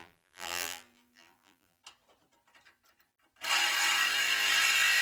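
Milwaukee Hackzall one-handed reciprocating saw cutting sheet steel: a brief burst at the start, then a pause of about three seconds with a few faint clicks, then a steady run of cutting from a little past halfway through.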